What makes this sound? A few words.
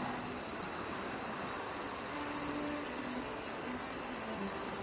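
insects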